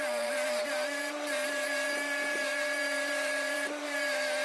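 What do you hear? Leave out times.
Record Power bench grinder running with a steady hum, its wire brush wheel scratching across a piece of cast aluminium bronze held against it. The motor's pitch sags slightly whenever the metal is pressed in harder.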